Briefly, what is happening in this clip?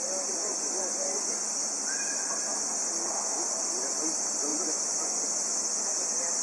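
Steady, high-pitched chorus of insects singing without a break.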